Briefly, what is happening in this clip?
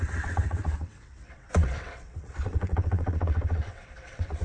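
Rapid mechanical clatter in three bursts from a tool running in the single bolt on a manual 5-speed shifter assembly.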